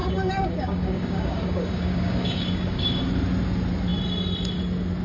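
Busy roadside background: a steady traffic hum with faint voices talking nearby. Short high tones come twice, about two and a half seconds in and again about four seconds in.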